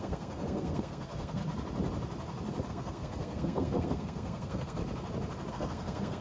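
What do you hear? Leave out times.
Narrow-gauge steam train running at speed, heard from an open car behind a Saxon VII K steam locomotive: a steady low rumble of wheels on the rails and the working locomotive.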